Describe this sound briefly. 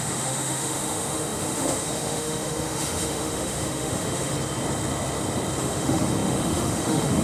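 Motorcycle engine running steadily while riding at speed, with a continuous rush of wind and road noise.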